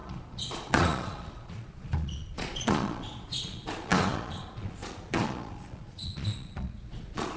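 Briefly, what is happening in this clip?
Squash rally.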